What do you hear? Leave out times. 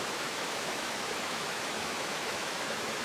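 Steady rush of water from the cascades of Erawan Falls, a dense even roar.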